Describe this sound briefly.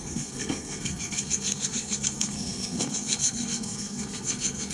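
Steel blade of an A2 Bravo 1 knife stroked back and forth on a wet Chosera 3000 grit finishing waterstone: a steady rasping scrape of steel on stone as the edge is finish-honed.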